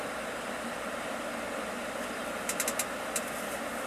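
Mercedes-Benz O-500RSDD double-decker coach standing with its engine idling, heard as a steady low hum from inside the cabin. A brief cluster of light ticks comes about three seconds in.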